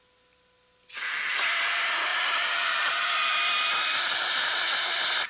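Compressed air hissing steadily from an air-hose nozzle into a glass funnel, starting suddenly about half a second in and cutting off sharply some four seconds later. The blast fails to blow the ping-pong ball out of the funnel: the fast-moving air lowers the pressure around the ball and holds it in (Bernoulli's principle).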